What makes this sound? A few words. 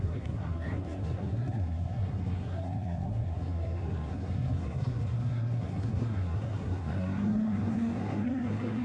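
race car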